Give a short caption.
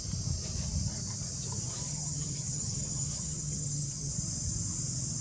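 A steady high-pitched insect chorus, with a low steady motor-like hum underneath.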